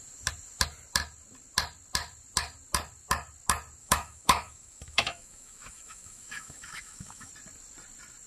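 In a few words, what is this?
impacts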